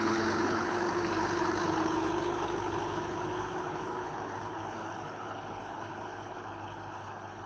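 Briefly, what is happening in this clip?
Fiat 640 tractor's diesel engine running steadily while pulling a tine cultivator through dry soil.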